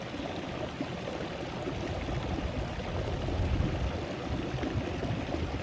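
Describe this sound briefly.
Fountain water spilling in thin streams over the lip of a carved stone shell-shaped basin into a pool below, a steady trickling and splashing.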